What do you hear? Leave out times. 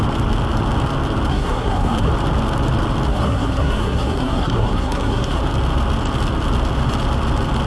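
Steady road noise inside a car driving on a wet highway: tyres hissing on the wet road surface and rain on the windscreen, over a low rumble.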